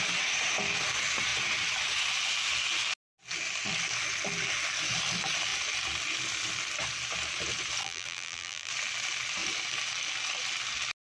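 Chicken feet sizzling in hot oil in a non-stick wok while being stirred with a spatula, with light scrapes and knocks of the spatula against the pan. The sizzle breaks off briefly about three seconds in, then goes on a little quieter.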